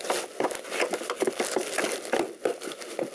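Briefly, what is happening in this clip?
Crinkling and rustling of soft packing material and cardboard as hands dig through a shipping box, in uneven patches.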